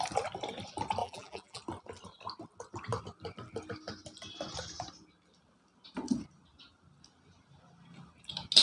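Water poured from a plastic bottle into a drinking glass, splashing and trickling for about five seconds. A single thump follows about six seconds in, and a short sharp noise near the end.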